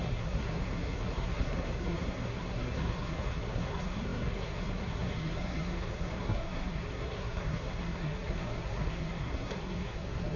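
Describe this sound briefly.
Steady cockpit noise of a Boeing 737-800 taxiing: its CFM56 engines at idle and the cockpit's fan and air-conditioning hum, with a low drone throughout.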